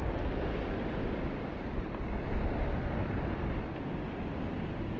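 Steady wind noise on the microphone from riding, mixed with mountain bike tyres rolling on a concrete path.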